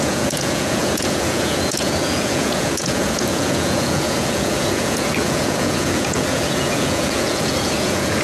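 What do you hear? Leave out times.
Pearls clicking against one another as they are dropped one by one into a cupped palm, a dozen or so sharp clicks spread irregularly.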